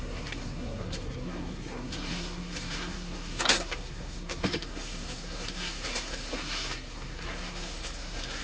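A low steady drone with a few scattered knocks, the loudest about three and a half seconds in and a sharper one a second later.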